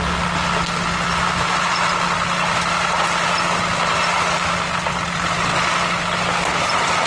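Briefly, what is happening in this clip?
Lifted off-road SUV's engine running steadily at low revs as it crawls over muddy, stump-strewn ground.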